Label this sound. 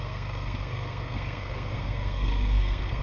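ATV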